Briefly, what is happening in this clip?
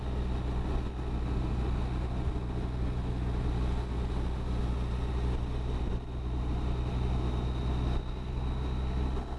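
BMW R1200RT's flat-twin boxer engine running steadily at cruising speed.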